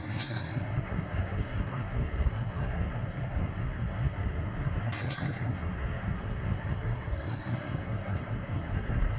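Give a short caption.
An engine idling steadily with a fast, even low pulse. Short high chirps and a few sharp clicks sound over it.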